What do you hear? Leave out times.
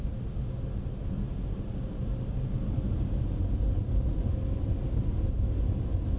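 Automatic car wash air dryers blowing on the car, heard from inside the cabin.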